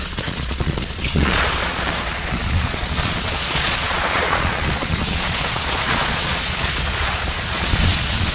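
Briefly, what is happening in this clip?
Skis sliding and scraping over snow, with wind rushing across the camera microphone as the skier goes downhill.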